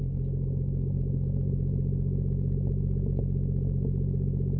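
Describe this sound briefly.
Porsche Cayman flat-six heard at the tailpipes through a GMG World Challenge Sport cat-back muffler, running at a steady speed.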